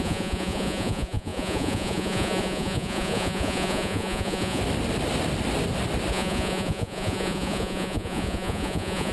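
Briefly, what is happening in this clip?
Steady wind rush buffeting the microphone of a camera on a moving motorcycle, with the motorcycle's engine and road noise underneath.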